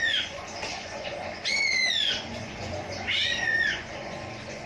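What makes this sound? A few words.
leafbird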